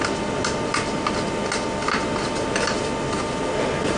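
A small screw being turned with a precision screwdriver into a drive's mounting hole through its cover plate: a scatter of light, irregular clicks and ticks.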